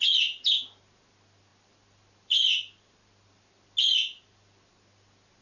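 Budgerigar giving four loud, short, high chirps: two in quick succession near the start, then one about two seconds later and one more about a second and a half after that.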